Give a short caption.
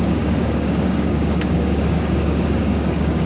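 Steady cabin noise of an airliner in cruise, engine and airflow sound heaviest in the low range, with a couple of faint ticks.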